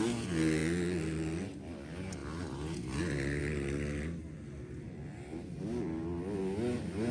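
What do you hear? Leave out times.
Several motocross bikes racing, their engines revving up and falling back again and again as they work the track, with the sound swelling and fading as they pass.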